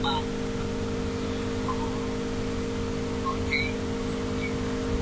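Steady low hum with an even hiss.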